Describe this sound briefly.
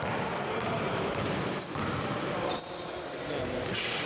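Sounds of a basketball game in a gym: the ball bouncing on the court and players' voices calling and shouting, echoing in the hall.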